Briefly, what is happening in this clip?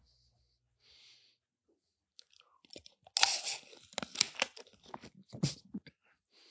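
A person drinking from a can held close to the microphone.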